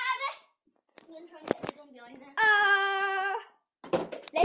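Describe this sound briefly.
Children talking and calling out.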